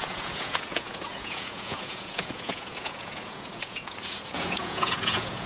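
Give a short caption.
Crisp, charred skin and flesh of a charcoal-roasted crocodile crackling and crunching as gloved hands tear it apart, with many small sharp clicks.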